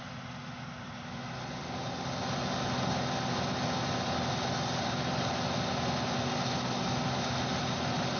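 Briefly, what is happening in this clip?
John Deere combine harvester running while harvesting rice: a steady machine drone of engine and threshing gear, with several held hum tones over a dense noise.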